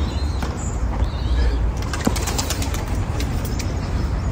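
Racing pigeons flying overhead: faint scattered wing clicks and flapping over a steady low rumble.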